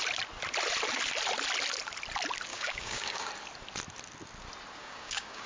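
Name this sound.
fish splash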